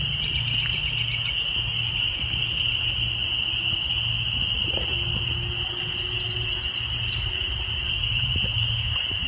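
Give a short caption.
A steady chorus of crickets trilling, with a few faint bird chirps and a low rumble underneath.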